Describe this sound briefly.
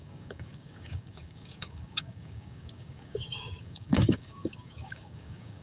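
A few sharp knocks and clicks over a quiet background.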